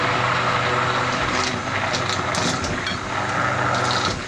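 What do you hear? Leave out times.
Hand-held immersion blender running in a bowl of egg and condensed-milk batter, its motor humming steadily over the churning liquid.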